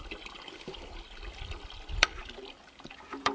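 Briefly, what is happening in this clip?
Water trickling steadily.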